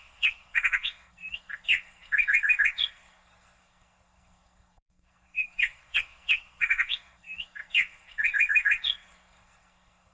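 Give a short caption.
Bird chirps played as a repeating loop.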